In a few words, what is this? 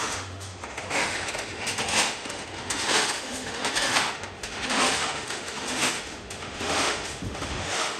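metal clanking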